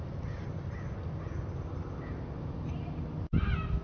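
Wind rumbling on the microphone, a steady low rumble. After a cut near the end comes a brief crow-like caw.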